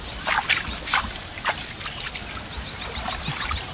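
Shallow water splashing and sloshing around a mesh fishing net being worked by hand, with several short splashes in the first two seconds.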